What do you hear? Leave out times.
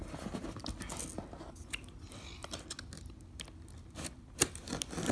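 Tape seals on a cardboard box being slit with a pen tip: tape scraping and tearing against the cardboard.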